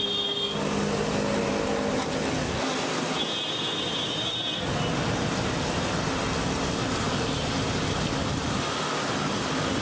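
Steady roadside traffic noise from passing vehicles.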